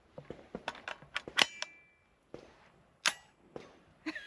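The bolt and charging handle of a Radical Firearms AR-15 in 7.62x39 being worked by hand: a string of sharp metallic clicks and clacks, the loudest with a brief ring about one and a half seconds in, and another sharp clack a little after three seconds. It is a feeding failure, with the bolt driving the cartridge into the feed ramp instead of up into the chamber, because the magazine spring does not lift the round high enough.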